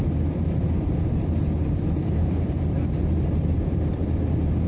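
Steady cabin noise of an Airbus A320 in flight, heard from a window seat over the wing: an even, deep rumble of jet engines and airflow.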